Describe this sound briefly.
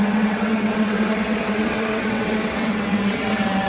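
Several racing kart engines running together as a pack, their pitches rising and falling as they accelerate out of corners.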